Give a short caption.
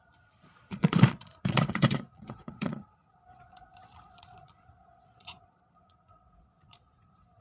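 Plastic wall-socket faceplate and screwdriver being handled during refitting: scattered light clicks and taps.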